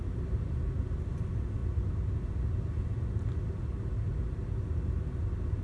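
Low, steady rumble of a VW Jetta Mk6 idling, heard from inside the car's cabin.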